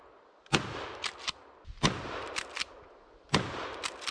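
Shotgun fired three times, roughly a second and a half apart, each shot followed about half a second later by two sharp clicks.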